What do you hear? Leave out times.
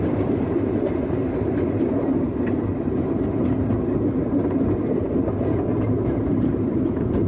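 Narrow-gauge steam locomotive and its train running steadily along the line, heard from the wagon coupled directly behind the engine, with the wheels clattering on the track.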